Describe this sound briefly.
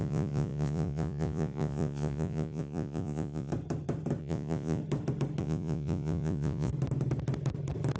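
Yamaha RX100's two-stroke single-cylinder engine idling with the dB killer removed from its silencer, a rapid, even stream of loud exhaust pulses.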